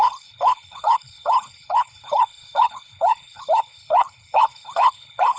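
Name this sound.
waterhen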